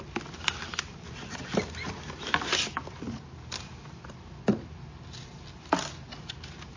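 Handling noise as a foil moisture-barrier bag and cardboard boxes are moved about on a tabletop: irregular crinkles and rustles with a few sharp knocks, the two loudest in the second half.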